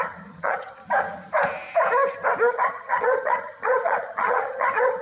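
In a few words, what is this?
dog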